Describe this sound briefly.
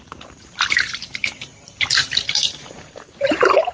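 Wading through shallow swamp water.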